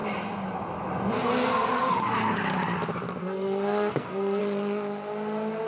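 Rally car accelerating hard uphill through a bend and past, its engine pitch stepping up and down with gear changes, with a stretch of tyre squeal about one and a half seconds in.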